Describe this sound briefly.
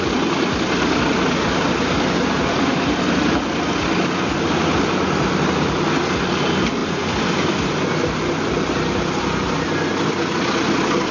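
Fendt 828 tractor and the PTO-driven Heizohack HM 14-800 KT drum wood chipper running steadily and loudly, a constant engine and machine noise with no distinct bangs.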